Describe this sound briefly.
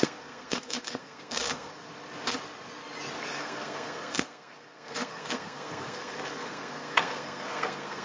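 Sharp, irregular clinks and knocks of small steel angle-bar pieces being picked up and set down on a work table by gloved hands, over a steady motor hum.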